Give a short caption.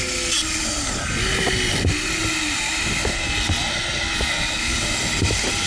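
Small electric motors of Huina RC excavators whining, the pitch rising and falling over and over as the arms and buckets move.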